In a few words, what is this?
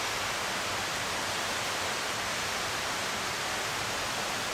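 noise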